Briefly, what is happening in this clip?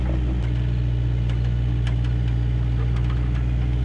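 Excavator's diesel engine running steadily at working revs, its note shifting slightly a couple of times as the machine works, with scattered light clicks and knocks over it.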